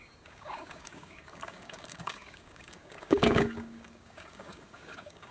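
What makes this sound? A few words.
metal basin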